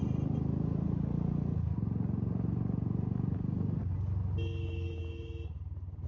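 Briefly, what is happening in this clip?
Royal Enfield Bullet single-cylinder motorcycle, fitted with a replacement silencer, running at riding speed with a steady deep exhaust note.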